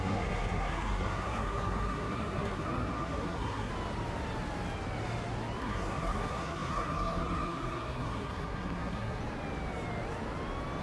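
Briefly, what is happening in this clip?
An emergency-vehicle siren wailing over steady street and traffic noise.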